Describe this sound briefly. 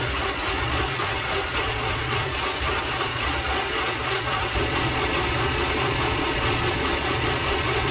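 Small metal lathe running, its chuck spinning while a shaft is faced to length, with a steady machine hum and a slow low throb.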